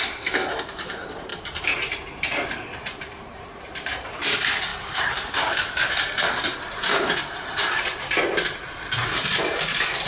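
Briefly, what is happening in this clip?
Marbles running through a GraviTrax plastic marble run: many overlapping irregular clicks and rattles as balls roll along the rails and drop through the plastic tiles.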